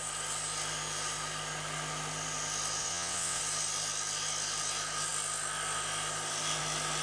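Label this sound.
scroll saw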